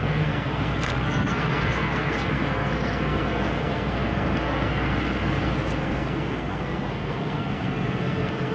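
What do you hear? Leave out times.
Diesel locomotive running as it pulls slowly away with its train.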